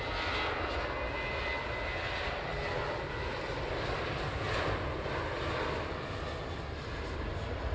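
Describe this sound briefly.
Boeing 737 jet engines spooling up.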